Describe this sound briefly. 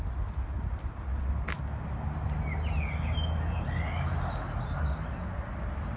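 Steady low outdoor rumble.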